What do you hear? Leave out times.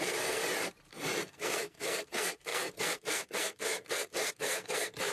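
Cordless drill driving a hole saw through a wooden panel.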